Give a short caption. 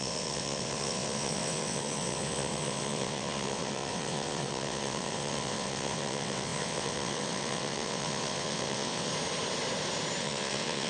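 Modified pulling tractor powered by several gas-turbine engines, running flat out under load with a loud, steady high whine over a dense rush.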